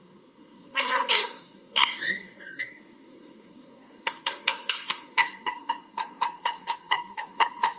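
Indian ringneck parakeet calling: two loud drawn-out calls, then from about halfway a fast, even run of short repeated calls, about three or four a second, each dropping in pitch.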